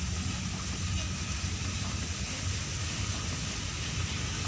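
Car driving on a wet road, heard from inside the cabin: a steady low engine and road rumble with an even hiss over it.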